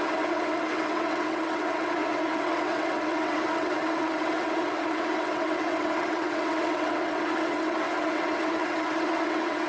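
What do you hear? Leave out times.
Machinery of a BC Ferries Salish-class ferry running steadily: a loud, constant droning hum with one strong steady tone and several higher overtones, never changing in pitch or level.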